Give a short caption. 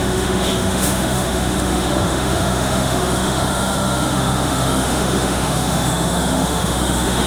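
Kubota M6040SU tractor's diesel engine running steadily as it works through paddy mud.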